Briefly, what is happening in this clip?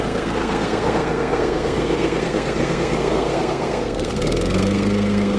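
Single-cylinder Kawasaki FJ180V walk-behind mower engine starting just after the opening and running steadily.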